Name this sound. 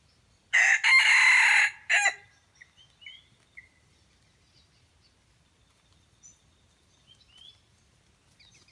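rooster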